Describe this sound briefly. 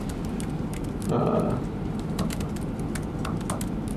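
Typing on an Apple MacBook keyboard: a run of light, irregular key clicks as a command line is entered.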